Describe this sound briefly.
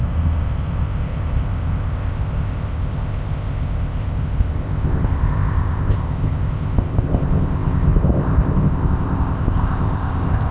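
Steady low drone of an idling vehicle engine under outdoor road traffic noise.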